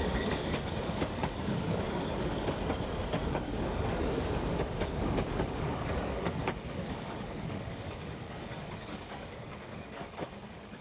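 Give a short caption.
Narrow-gauge steam train passing close: wheels clattering over the rail joints and carriages rumbling, the sound falling in pitch and fading as the train draws away.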